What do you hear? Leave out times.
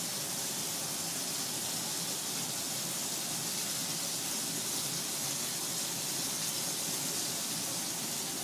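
A steady rushing hiss.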